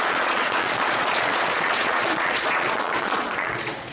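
Audience applauding, a dense patter of many hands clapping that fades off near the end.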